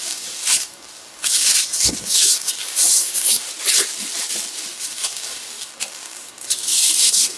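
Clear plastic bag crinkling and rustling in irregular bursts as a football helmet inside it is handled and turned, with one dull bump about two seconds in.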